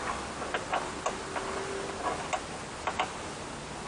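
Half a dozen irregular sharp metallic clicks from a long Torx key being worked in the lock screws on the end of a car's rear door, the key tapping and clicking against the screw heads as it turns.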